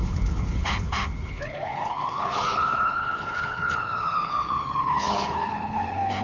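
A siren wailing: one slow rise in pitch about one and a half seconds in, then a long, gradual fall.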